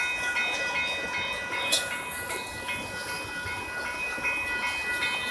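Norfolk Southern freight train of covered hoppers and autoracks rolling past with a steady rumble, its wheels giving a couple of sharp clacks. Over it, a railroad crossing bell rings steadily.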